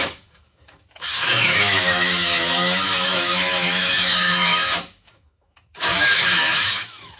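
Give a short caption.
Power tool cutting through the steel front cross member of a Dodge Ram 2500, running in three spells with short breaks between.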